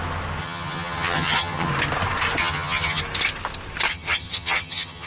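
Firefighting equipment being handled in a fire engine's cab: a run of irregular clicks, taps and clatters, starting about a second in and thinning out near the end, over a low steady hum.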